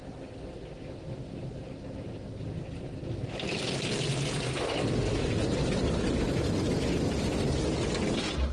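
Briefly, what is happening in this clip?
PDQ SurfLine touchless car wash spraying water over a car, heard from inside the cabin.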